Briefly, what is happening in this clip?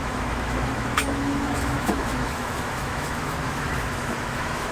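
Steady city street traffic noise, with a few sharp metallic clinks from the fish-shaped bread (bungeoppang) molds being worked.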